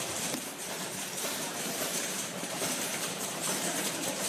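Automatic cartoning machine running: a steady mechanical whir with faint irregular knocks from its moving parts.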